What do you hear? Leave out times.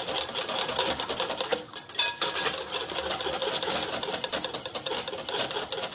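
Wire whisk beating a thin milk-and-egg batter in a glass bowl.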